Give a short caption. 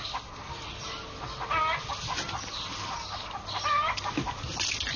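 Hens clucking in short, repeated calls.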